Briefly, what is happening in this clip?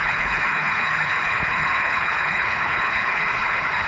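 A string of model railroad boxcars rolling past on the track, giving a steady, even rolling noise.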